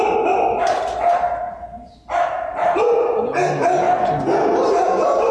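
Din of many shelter dogs barking at once in a kennel, a near-continuous overlapping clamour with a brief lull a little over one and a half seconds in.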